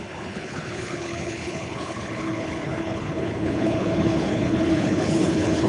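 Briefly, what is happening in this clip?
Freight train hauled by a VL10u electric locomotive approaching and passing close by. The locomotive's whine falls in pitch as it goes by.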